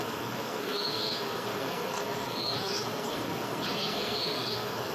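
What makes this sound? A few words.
animal call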